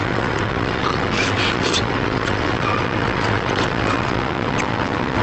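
A person chewing a bite of chicken gyro, with a few faint clicks and crinkles, over a steady low hum and background noise.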